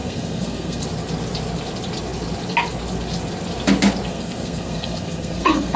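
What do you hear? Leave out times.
Water running from a kitchen tap into the sink, with dishes knocking against it several times.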